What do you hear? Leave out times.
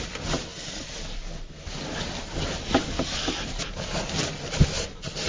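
Rustling and rubbing of objects being handled, with several sharp clicks and knocks scattered through it.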